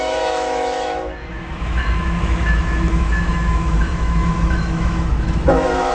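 Diesel locomotive air horn sounding: one long blast that stops about a second in, and a second blast starting near the end, with the low rumble of the moving train between them.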